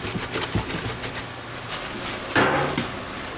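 Gloved hands scraping and lifting sticky churro dough out of a stainless steel mixer bowl, with a run of soft knocks against the bowl, then one loud metallic clang about two and a half seconds in.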